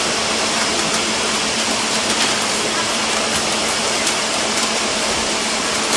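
Steady rushing noise, like a large fan running, with a constant low hum and a few faint clicks.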